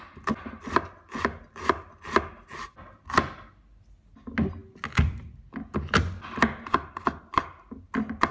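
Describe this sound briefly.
A chef's knife slicing onion and ginger on a cutting board: runs of quick chops striking the board, with short pauses between runs.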